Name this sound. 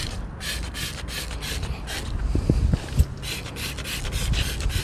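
scrub brush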